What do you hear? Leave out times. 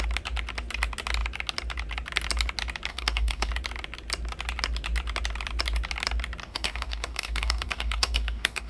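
Steady, fast typing on a GMMK Pro mechanical keyboard fitted with NovelKeys Silk Milkshake linear switches and Cherry profile PBT keycaps: a dense, unbroken run of key clicks.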